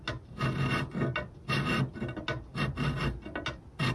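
Bastard file rasping back and forth on the edge of a metal enlarger negative carrier clamped in a saw vise, widening the frame opening. The strokes come in a steady rhythm, about two or three a second.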